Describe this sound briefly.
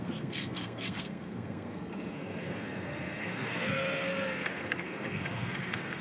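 Electric motor and propeller of a HobbyZone P-47 Thunderbolt RC model plane running on the ground.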